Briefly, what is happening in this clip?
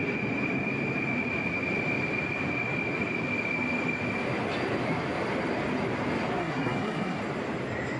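Moscow metro 81-765.4 "Moskva-2019" train pulling into a station and slowing to a stop. The cars make a steady rumble.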